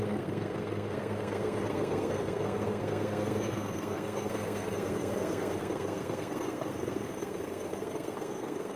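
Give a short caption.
Turbine helicopter in flight: a steady rotor beat over a dense engine rush.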